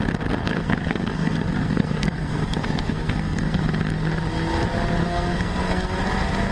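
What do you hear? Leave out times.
Front-wheel-drive street-stock race car's engine at racing speed, heard from inside the cockpit over chassis rattle.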